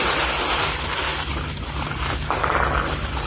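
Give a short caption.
Paper crinkling and rustling as Christmas ornaments are wrapped by hand.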